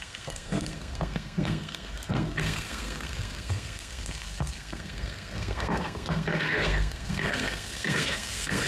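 Chopped dried seafood and aromatics sizzling in hot oil in a large iron wok. From about five and a half seconds in, a metal spatula scrapes and stirs across the pan in repeated strokes.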